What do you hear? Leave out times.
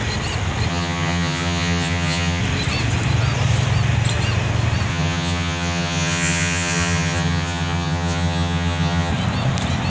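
Outdoor ambience: a low steady rumble.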